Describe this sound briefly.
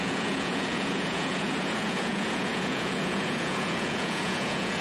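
A long freight train of 32 tank wagons rolling past close by: a loud, steady rumble of steel wheels on the rails that keeps up without a break.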